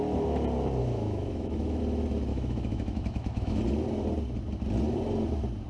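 Suzuki GS550 air-cooled inline-four motorcycle engine running, its pitch rising and falling as it is revved unevenly and easing off near the end. The bike sounds bad, and the owner suspects not enough petrol is getting through.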